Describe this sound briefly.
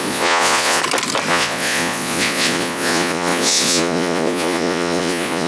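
Mountain bike rolling along a dirt woodland trail, picked up by a camera mounted on the bike.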